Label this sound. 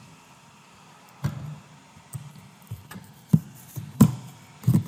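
computer keyboard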